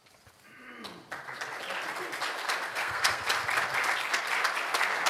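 Audience applauding. The clapping starts about a second in and builds quickly to a steady level.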